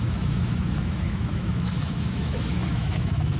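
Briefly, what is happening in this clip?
Dry fallen leaves rustling and crunching in short bursts as young macaques wrestle on them, over a steady low hum.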